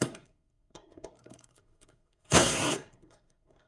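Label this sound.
cordless drill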